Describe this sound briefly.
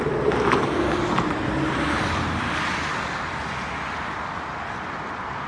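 Road traffic: cars passing one after another, four in turn swelling and fading over a steady background rumble.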